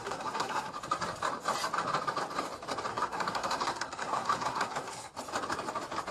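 Aviation snips shearing quickly along a corrugated metal roofing sheet: a dense run of rapid clicking cuts, with a brief pause about five seconds in.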